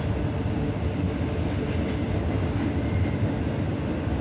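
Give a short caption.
Norfolk Southern double-stack intermodal freight train rolling past, its loaded well cars' steel wheels running on the rails in a steady, continuous noise.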